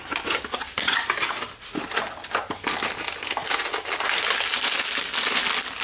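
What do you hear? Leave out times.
A cardboard box being opened and unpacked by hand: flaps and packing handled with irregular rustling, crinkling and small clicks, and paper manuals shuffled.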